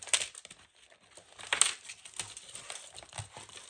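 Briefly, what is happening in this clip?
Plastic binder pages and pouches crinkling and rustling as a cash budgeting binder is handled and opened, with a few sharp clicks.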